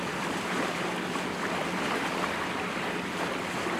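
Steady wind and water noise on the deck of a tall sailing ship, with wind rumbling on the microphone.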